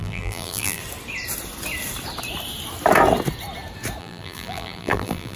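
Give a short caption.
Small birds chirping and singing in woodland, with a few sharp knocks.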